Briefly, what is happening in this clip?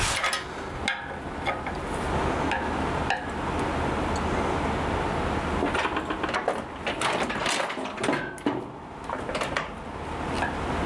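Repeated metal clanks, knocks and chain clinks as a Harbor Freight 1-ton shop crane and its steel lifting chains, holding a heavy air compressor, are handled and its jack is pumped.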